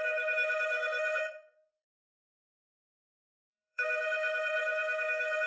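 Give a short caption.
Old-style telephone bell ringing.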